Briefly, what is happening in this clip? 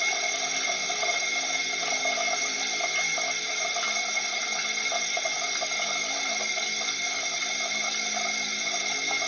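Tap water running steadily into a bathroom sink, with a faint steady high whine over it.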